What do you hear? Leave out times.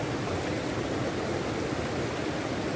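Shallow rocky stream running steadily over stones.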